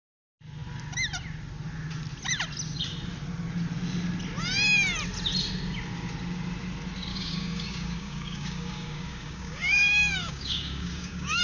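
Domestic cat meowing: three drawn-out meows that rise and fall in pitch, about four and a half seconds in, about nine and a half seconds in and near the end, with two short calls earlier. A steady low hum runs underneath.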